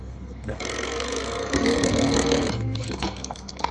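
A man's long, drawn-out burp lasting about two seconds, dropping lower in pitch partway through.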